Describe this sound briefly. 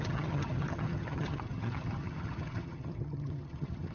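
Wind rumbling on the microphone while cycling, with scattered clicks and rattles.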